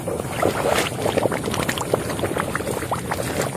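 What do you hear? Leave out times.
Footsteps squelching through wet mud, with grass stems crackling underfoot in irregular squishes and snaps.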